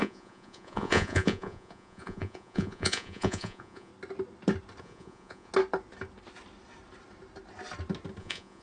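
Irregular sharp clicks and snaps of small side cutters working the rivets of worn feet out of a metal instrument case, with metal bits tapping on the case and bench. The loudest snap comes just before the six-second mark, over a faint steady hum.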